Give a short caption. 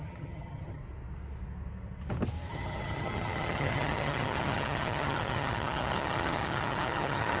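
Car driving slowly, heard from inside the cabin: a steady low rumble of engine and tyres.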